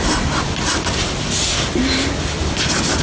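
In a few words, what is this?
pencil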